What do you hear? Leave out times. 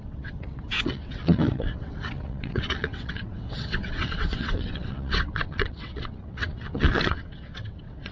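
Handling noises while a fish is unhooked beside a plastic kayak: scattered clicks, knocks and scrapes of hands and fishing pliers on the hull and fishing gear.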